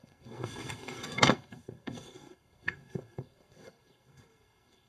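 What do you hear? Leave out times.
Claw hammer driving nails into pallet-wood slats.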